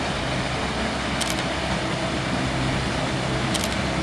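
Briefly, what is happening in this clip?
Rocky river and small waterfall, a steady rush of water.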